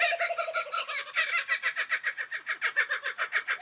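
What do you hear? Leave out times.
Laughing kookaburra calling.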